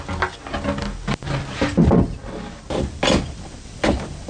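A few irregular wooden knocks and clunks of framing lumber being handled and set in place.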